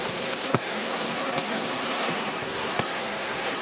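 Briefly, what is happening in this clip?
Surf breaking and washing up a sandy beach.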